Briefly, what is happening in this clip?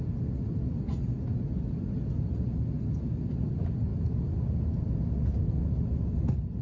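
Steady low roar of an Airbus airliner's jet engines and rushing airflow, heard from inside the passenger cabin.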